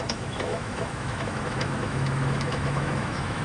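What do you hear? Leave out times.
A few light metal clicks as head bolts and a socket extension are handled and started by hand into a Briggs & Stratton OHV cylinder head, over a steady low background hum.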